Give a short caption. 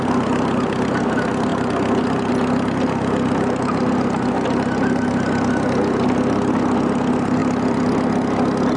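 Engine of a miniature railway locomotive running steadily as it hauls the passenger train along the track, a constant drone with no change in speed.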